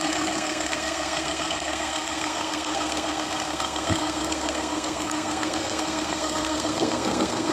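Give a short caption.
A long-tail river boat's engine chugging steadily as the boat passes, its pitch drifting slightly as it moves away, over the steady hiss of heavy rain on the water.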